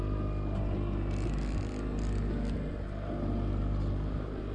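Boat motor running steadily, a low drone with an even engine hum, with two short hissy noises about a second and a half and two seconds in.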